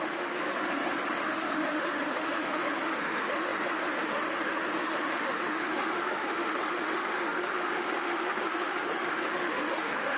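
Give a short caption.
Rope braiding machine running steadily: an even, dense mechanical noise with a faint steady hum.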